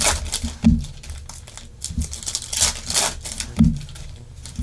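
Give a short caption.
Foil trading-card packs of 2023 Panini Phoenix football being torn open and crinkled one after another, with a few sharp knocks in between.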